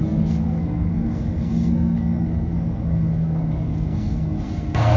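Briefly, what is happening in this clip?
Mercedes EQE electric car driving slowly through tight turns, heard from the cabin as a low steady hum with tyre and road rumble.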